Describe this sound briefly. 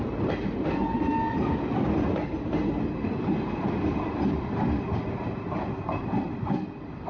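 Passenger coaches of an Indian Railways express train rolling past at speed, their wheels clattering rapidly over the rail joints.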